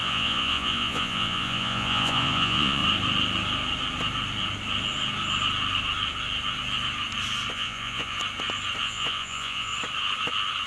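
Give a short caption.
A dense, steady chorus of frogs calling, a continuous trilling drone.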